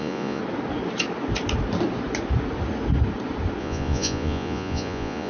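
Light clicks and small knocks as a 2.5-inch laptop hard disk is handled in its drive bay and shifted against its SATA connector, over a steady low hiss. The clicks come scattered from about half a second in, with one louder dull knock midway.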